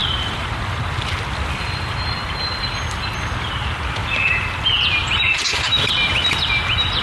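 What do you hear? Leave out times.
Wild birds calling at a feeder: short chirps come and go over a steady low outdoor rumble.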